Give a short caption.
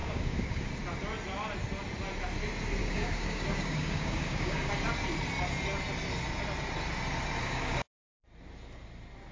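City bus engine running with street noise and people's voices over it.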